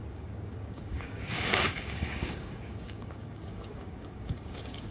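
A hand brushes through dry leaves and pine needles on the forest floor, giving a brief rustle about two seconds in and a few faint crackles near the end. Otherwise it is near silence.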